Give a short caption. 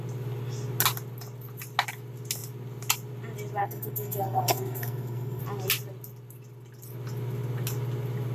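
Microwave oven running with a steady low hum while dishes and utensils clatter and click.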